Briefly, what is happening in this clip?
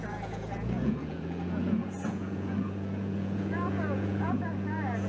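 Tour boat's motor running with a steady low hum.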